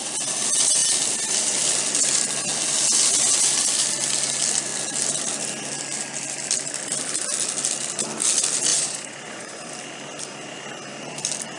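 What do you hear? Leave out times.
Tineco PURE ONE S11 cordless vacuum, handheld with its mini motorized tool, running steadily on carpet while it sucks up chili flakes and other dry debris, which rattle and crackle through the tool.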